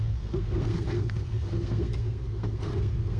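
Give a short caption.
Wind buffeting the microphone and water rushing and splashing against the hull of a Hobie Cat Bravo under sail, over a steady low hum.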